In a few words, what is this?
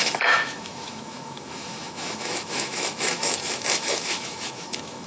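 knife cutting bread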